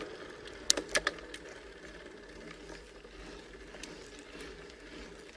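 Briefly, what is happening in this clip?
Bicycle drivetrain under load, the chain running over the sprockets as the rider pedals slowly up a steep climb.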